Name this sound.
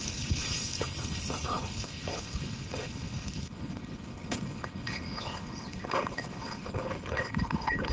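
frying pan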